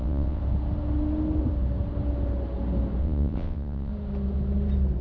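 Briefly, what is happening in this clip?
Land Rover Discovery 2 engine working off-road over rocks, with two short blips of throttle.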